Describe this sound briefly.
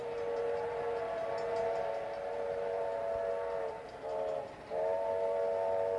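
Steam locomotive chime whistle sounding a chord of several notes in a series of long and short blasts as it blows for a road crossing, over the low rumble of the approaching train.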